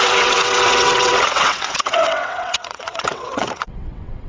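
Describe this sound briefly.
Dashcam car crash.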